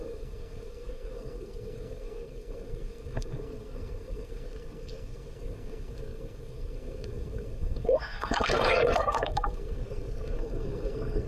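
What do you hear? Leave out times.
Muffled underwater sound picked up by a submerged camera.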